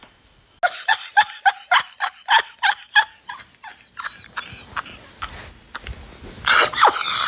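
A person laughing with a hand over the mouth: a run of short, squeaky bursts, about four a second, that fades out, then a louder burst of laughter near the end.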